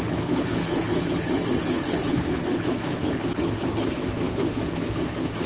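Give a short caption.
A machine or engine running steadily with an unchanging low hum.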